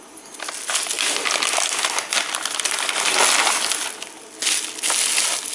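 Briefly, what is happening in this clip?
Clear plastic packaging bags crinkling as hands open them and pull out the contents.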